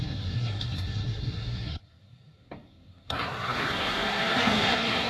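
Hamilton Beach 5-speed electric hand mixer switching on after a brief silence, its motor whine rising and then holding steady as the beaters whir through egg whites in a glass bowl.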